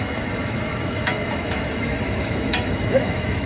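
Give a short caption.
Mutton liver frying on a tawa.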